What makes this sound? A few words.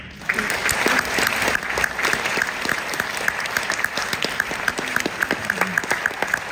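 audience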